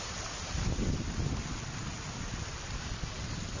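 Water rushing and splashing down over rocks in a small spring-fed cascade: a steady rushing noise with a heavy low rumble, a little louder about a second in.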